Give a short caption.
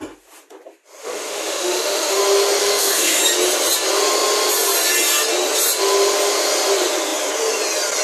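Homemade table saw running and cutting plywood: a steady noise of the blade in the wood over a constant motor tone.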